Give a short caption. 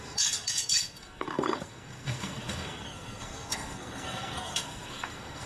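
Butcher's knife clinking and scraping against a wooden chopping block.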